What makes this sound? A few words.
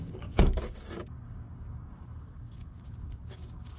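hand tools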